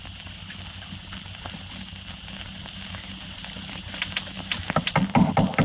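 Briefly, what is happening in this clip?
Knocking at a door.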